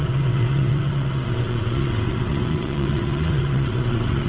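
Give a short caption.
Votec V252's piston engine and propeller droning steadily, heard from inside the cockpit, the deep note swelling briefly a few times as the aircraft manoeuvres.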